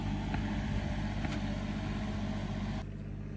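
Engine of a tractor laying paving tiles, running steadily. A hiss over it cuts off about two and a half seconds in.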